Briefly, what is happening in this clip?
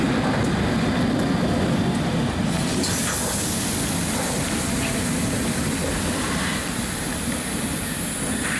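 Vintage electric train passing close along a platform: a loud, steady rumble of wheels on rails.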